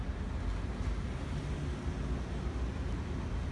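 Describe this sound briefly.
Steady low rumble of street ambience: wind buffeting the phone's microphone mixed with city traffic noise.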